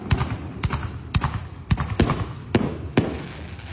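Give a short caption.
Fireworks display.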